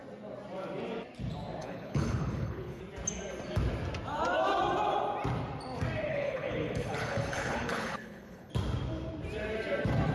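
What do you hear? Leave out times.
Indoor volleyball play in a large gym: repeated sharp smacks of the ball being hit and bouncing on the gym floor, with players shouting and calling to each other.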